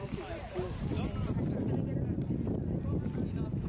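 Wind buffeting the camera microphone in a loud, low rumble, with voices faintly in the first second.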